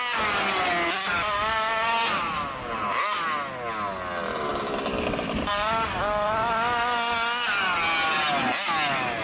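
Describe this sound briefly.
Taylor 46GT 46cc two-stroke engine in a fifth-scale gas RC truck, revving up and down over and over as the truck is driven hard, with short drops where the throttle is let off.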